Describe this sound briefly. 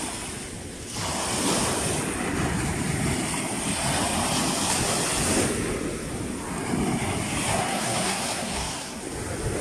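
Small waves breaking and washing up a sandy beach.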